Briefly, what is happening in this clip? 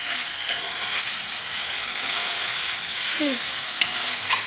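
Sausages and onion rings sizzling on a hotplate over a campfire: a steady frying hiss with faint crackles.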